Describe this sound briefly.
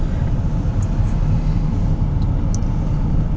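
Steady low rumble of an SUV's engine running, heard from inside the cabin.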